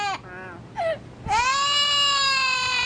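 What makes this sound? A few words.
parrot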